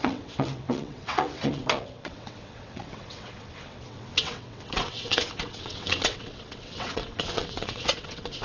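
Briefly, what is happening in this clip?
Stainless-steel roller mill grinding soaked rice into flour, a loud steady machine hum.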